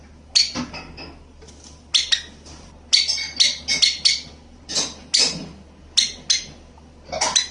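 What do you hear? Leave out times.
Java sparrow giving short, sharp chirping calls, one at a time and in quick runs of several.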